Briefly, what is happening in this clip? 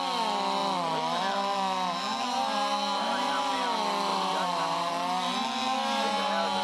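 Chainsaws running flat out through upright logs in a chainsaw race, the engine pitch dropping as each cut bites and rising again as it clears, over and over.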